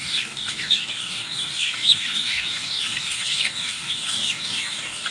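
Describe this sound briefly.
A large flock of month-old native chickens peeping and cheeping together, a dense chorus of many short, high, falling chirps overlapping without a break.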